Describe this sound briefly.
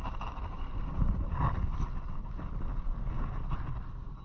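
Fishing boat's engine running.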